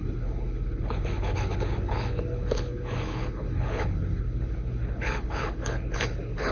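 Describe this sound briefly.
Kitchen knife cutting and scoring the thick rind of a pomelo: faint, irregular scratchy cuts and small sharp clicks, over a steady low hum.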